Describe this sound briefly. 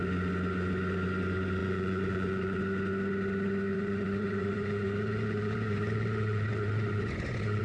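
Simson Schwalbe KR51/2 scooter's 50 cc two-stroke single-cylinder engine running under way at a steady pitch.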